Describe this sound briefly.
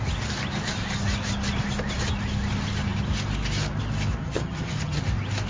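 Paper towel rubbed and scrubbed around inside a riding mower's air filter housing, wiping out dirt: a quick, irregular scratchy rubbing.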